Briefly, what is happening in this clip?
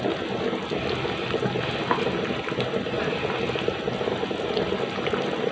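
Asam pedas fish gravy bubbling steadily at a simmer in an aluminium wok while a metal ladle is stirred through it.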